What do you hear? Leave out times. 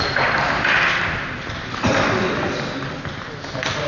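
Table tennis ball clicking off the table and bats: a series of sharp, irregularly spaced clicks over the murmur of voices.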